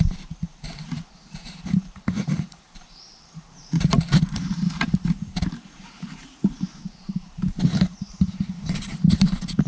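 Slow footsteps crunching and rustling through dry leaf litter and twigs, in irregular steps with knocks, becoming busier about three and a half seconds in and again near the end.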